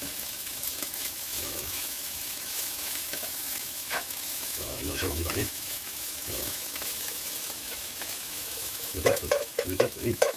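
Torn dried filefish pieces sizzling steadily in hot oil in a frying pan, tossed with metal tongs that click and scrape against the pan. About nine seconds in, a run of quick tong clatters is the loudest part.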